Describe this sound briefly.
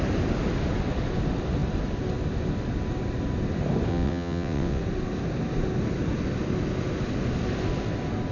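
Ocean surf breaking and washing up the beach through the shallows, swelling and easing with each wave.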